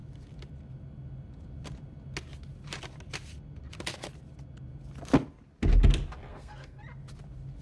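Light handling sounds from a hollowed-out hardback book: a few small clicks and paper rustles as it is opened and a disk and banknote are taken from its cut-out compartment. Then comes a sharp knock, and just after it a heavy low thud, over a steady low hum.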